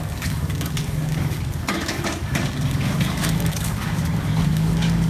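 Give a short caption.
Metal spoon clicking and scraping against a blackened nom krok mould pan as the rice cakes are prised out.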